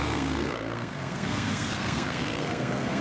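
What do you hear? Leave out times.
Several motocross bikes running hard on a dirt track, the engine pitch repeatedly rising and falling as the riders open and close the throttle.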